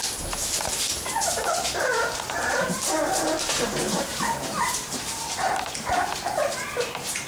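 One-month-old boxer puppies yipping and whining in many short, squeaky calls as they play together, starting about one and a half seconds in. Sharp scratching and rustling from their paws on newspaper runs underneath.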